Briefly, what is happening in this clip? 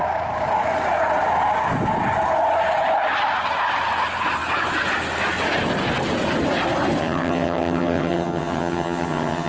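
Loud, continuous aircraft noise.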